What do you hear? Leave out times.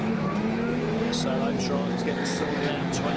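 Several banger racing cars' engines running and revving as they lap the oval, many engine notes overlapping and rising and falling with the throttle.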